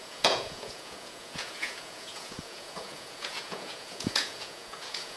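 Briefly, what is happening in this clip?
Scattered scratches and taps of kittens' claws on a cardboard box and tile floor.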